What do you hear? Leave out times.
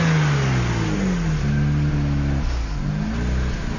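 Nissan 370Z's swapped VR30DDTT twin-turbo 3.0 V6 being free-revved through the factory exhaust, the revs rising and falling several times.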